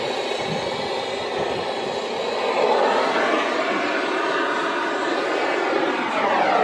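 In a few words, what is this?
machine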